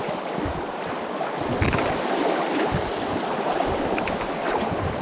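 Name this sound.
stream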